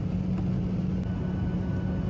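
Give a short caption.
Steady cabin noise of a passenger jet in descent.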